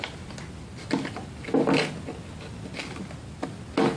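Paper planner pages being handled and fitted into a Filofax's metal ring binder: a few soft clicks and rustles, then one sharp snap about four seconds in as the rings are closed.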